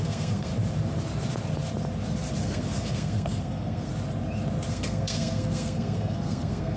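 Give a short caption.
Inside a moving Solaris city bus: steady low drivetrain and road rumble, with a faint whine that glides up and down in pitch as the bus changes speed.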